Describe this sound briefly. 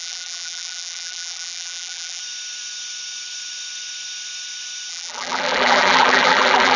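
Hot-air popcorn popper roasting coffee beans: its blower fan and motor run with a steady rushing noise and a low hum.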